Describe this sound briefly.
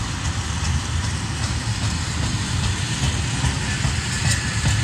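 Long mixed freight train rolling past on an electrified line, its wheels rumbling steadily on the rails.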